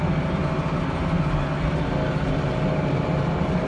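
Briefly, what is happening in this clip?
Tractor engine running steadily under load, heard from inside the cab as it works a field. The drone holds one even pitch.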